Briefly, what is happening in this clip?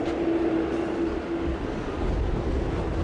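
Boeing 777 airliner's jet engines rumbling steadily as it lands and rolls out along the runway.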